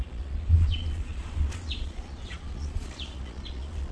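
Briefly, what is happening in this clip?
Small birds chirping in short, scattered calls.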